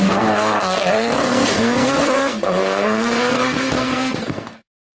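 Turbocharged 1,155 cc four-cylinder engine of a Citroen Saxo hill-climb car at full throttle, climbing in pitch as it accelerates past and away, with an upshift about two and a half seconds in. The sound cuts off suddenly about four and a half seconds in.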